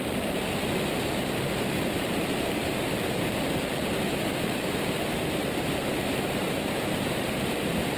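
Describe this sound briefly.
Tiger Moth biplane in flight: its engine and propeller run steadily, heard from a wing-strut camera in the open airstream, so heavy wind rush mixes with the engine note.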